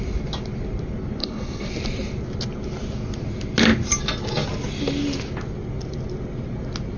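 Hand tools being handled on a workbench: one sharp metallic click with a short ring a little under three and a half seconds in, a few faint ticks, and a light background hiss.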